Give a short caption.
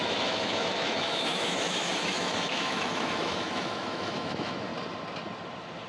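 Two diesel locomotives running light over a level crossing: engine noise and wheels on the rails, loud as they go by.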